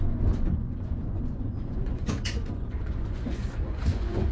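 City bus in motion, heard from inside the passenger cabin: a steady low engine and road rumble, with a few short rattles and knocks about two seconds in and again near the end.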